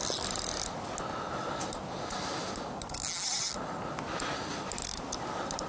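Light clicks and scrapes of footsteps and of fishing tackle being handled as a bite is dealt with, with two short bursts of hiss, one at the start and one about three seconds in.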